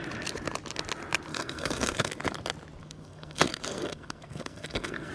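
Crinkling and tearing of a dessert-mix packet as it is handled and opened, with one sharp crackle about three and a half seconds in, then a softer hiss as the mix is poured into a metal mixing bowl.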